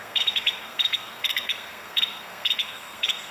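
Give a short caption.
Songbird calls in two runs.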